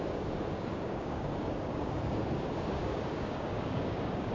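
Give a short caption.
Ocean surf breaking and washing across a rock platform close by, a steady loud rush of water with no let-up.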